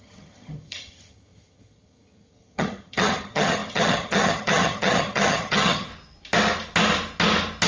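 A hammer driving nails into wooden boards laid on a wooden table: a steady run of sharp blows, about three a second, starting about three seconds in, with a brief pause near the end.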